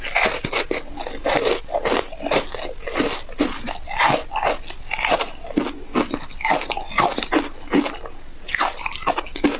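Close-miked biting and chewing of a frozen, green-powder-coated ice block: a dense, unbroken run of crunches.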